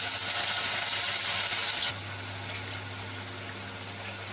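Wet ground garlic chutney paste sizzling loudly as it hits hot oil in a kadhai. About two seconds in, the sizzle drops suddenly to a quieter, steady frying hiss.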